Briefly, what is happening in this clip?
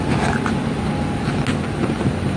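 Small aluminium and rubber engine-mount parts handled by hand: a rubber vibration-isolating mount pressed into its aluminium cup and its threaded stud turned into an aluminium bracket. Faint scattered clicks and taps.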